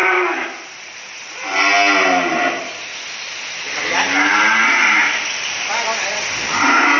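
Cattle mooing: a call at the start, then three more about a second long each, every two seconds or so.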